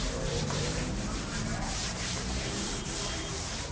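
A cloth duster wiped back and forth across a chalkboard, erasing chalk: a hissy rubbing in repeated strokes that stops abruptly at the end.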